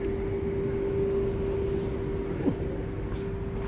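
Steady hum of a standing double-deck electric commuter train, its onboard equipment running at the platform, with a short knock about two and a half seconds in.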